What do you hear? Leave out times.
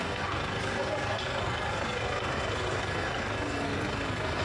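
Busy street traffic with vehicle horns.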